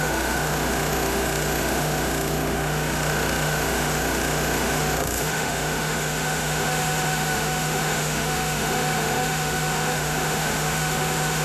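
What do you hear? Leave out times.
Small gas engine of a County Line hydraulic log splitter running steadily.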